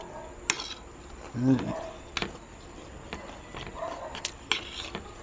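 Spoon and fork clinking and scraping on a ceramic plate during a meal, with sharp clicks spread through. About one and a half seconds in there is a short, low, pitched call, which is the loudest sound.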